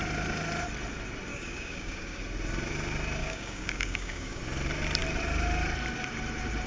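Go-kart engine running at close range, its pitch rising and falling as the throttle opens and closes through the corners, with a few short clicks about three and a half seconds in.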